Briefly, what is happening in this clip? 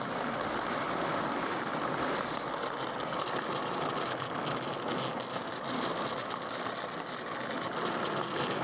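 Skateboard wheels rolling over smooth pavement, with knocks from the board during tricks on a ledge.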